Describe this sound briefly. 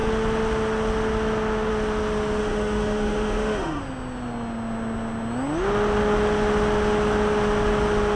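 Brushless outrunner electric motor and propeller of an Art Tech Cessna 182 RC model plane, heard from a camera on the plane.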